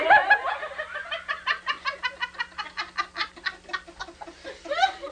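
Rapid, even run of short clucking sounds like a hen's, several a second, lasting about four seconds. It is framed by laughter at the start and near the end.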